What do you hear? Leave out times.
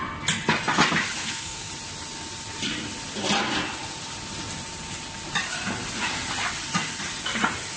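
Raw lamb shank pieces sizzling as they hit a hot, dry stainless steel pan and sear in their own fat.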